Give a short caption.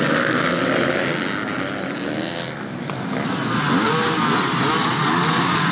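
A pack of motocross motorcycles running together and being revved, engines rising and falling in pitch.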